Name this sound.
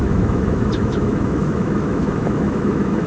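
rooster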